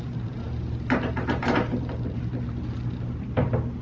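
A few light clicks and knocks from a screwdriver working on the cabinet's door hinges and the doors being handled, clustered about one to two seconds in and once more near the end, over a steady low hum.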